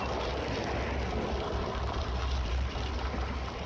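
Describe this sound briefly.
Wind buffeting the microphone on a moving bicycle: a steady low rumble with a rushing hiss over it.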